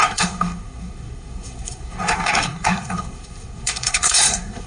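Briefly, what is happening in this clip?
Triple beam balance being worked by hand: a plastic cylinder set on the metal pan and the riders slid along the beams, giving an irregular string of clicks, clinks and scrapes.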